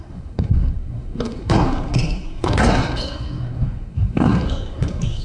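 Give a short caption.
Squash rally on a glass court.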